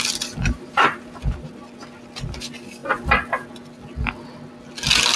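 Deck of oracle cards being shuffled by hand: a short flutter of cards at the start and another about five seconds in, with a sharp click about a second in and a few lighter taps of the cards between.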